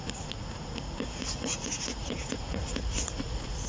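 PSB7 spirit box sweeping the AM band at its 250-millisecond rate: a regular train of sharp clicks, about four a second, over faint radio static. The clicks get louder about a second in.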